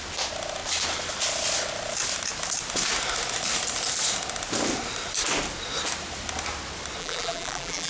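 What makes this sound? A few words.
footsteps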